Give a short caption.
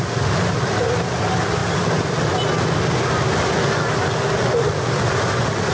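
Steady rain on a wet, jammed road, mixed with the low hum of slow city traffic: cars, buses and motorbikes creeping through the water.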